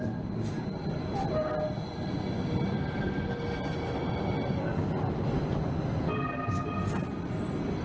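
NJ Transit light rail train passing close by: a steady rumble of steel wheels on the rails, with high thin wheel squeal that comes and goes, strongest near the end, and a few sharp clicks.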